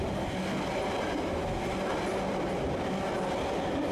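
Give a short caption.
Container wagons of a loaded binliner freight train passing close by: a steady, loud rumble and clatter of steel wheels on the rails.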